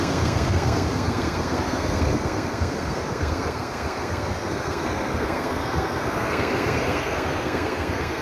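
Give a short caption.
Rough storm surf breaking and washing up the beach, with wind buffeting the microphone.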